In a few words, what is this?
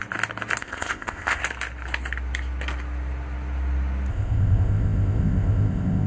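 plastic packet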